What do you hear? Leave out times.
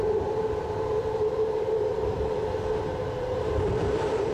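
Inside a BART train car running at speed.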